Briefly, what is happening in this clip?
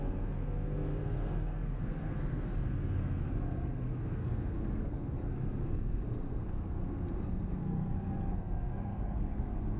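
Porsche 996's flat-six engine at full track pace, heard from inside the cabin.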